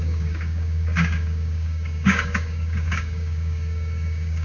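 Hitachi ZX48U mini excavator's diesel engine running with a steady low drone while its bucket digs through the brush-choked ditch, with a few sharp cracks and knocks about one, two and three seconds in.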